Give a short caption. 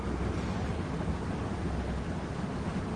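Steady rush of a small, fast-flowing stream, an even noise with no breaks.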